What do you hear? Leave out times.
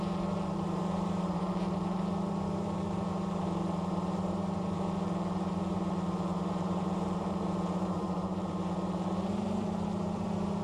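Blade 350 QX3 quadcopter's four electric motors and propellers running in flight, heard from the camera mounted on the craft.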